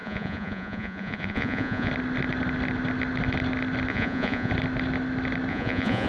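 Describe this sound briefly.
Modenas Dominar D400's single-cylinder engine running steadily while riding, with wind on the microphone.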